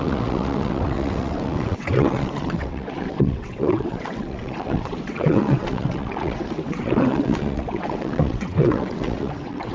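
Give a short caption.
Kayak on the water.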